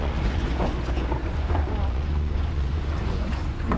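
Wind noise on the camera microphone: a steady low rumble, with faint, scattered voices underneath.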